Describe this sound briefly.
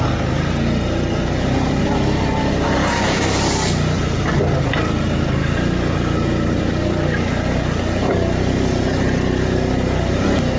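Can-Am Outlander 850 ATV's V-twin engine running and revving while riding a trail.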